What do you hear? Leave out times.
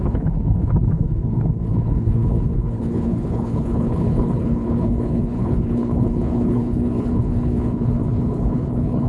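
Motorcycle engine running steadily at cruising speed, a constant pitched drone, with wind and road rush over the microphone.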